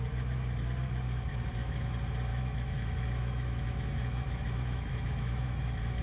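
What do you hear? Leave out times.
A turbocharged Toyota 2JZ inline-six in a drag-racing Celica revs up and is held at high revs during the burnout.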